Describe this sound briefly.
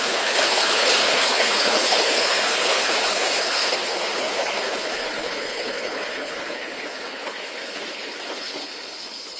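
Coal-fired Gauge 3 live-steam model of an A3 locomotive hauling a rake of coaches past on a garden railway: a steady hiss of steam and wheels on the track.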